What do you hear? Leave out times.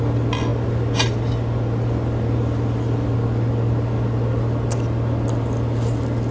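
Close-up mouth sounds of a person eating spaghetti: chewing and slurping noodles, with scattered short wet smacks and clicks over a steady low hum.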